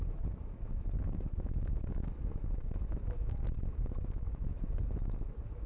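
Steady wind buffeting the microphone of a camera riding in a bunch of mountain bikes at speed, with low road rumble and faint small rattles underneath.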